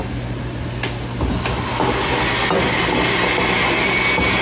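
Countertop blender switched on about halfway through, its motor running steadily with a thin high whine as it blends a tomato and chipotle salsa. A few sharp clicks come before it starts, and frying oil sizzles in a pan underneath.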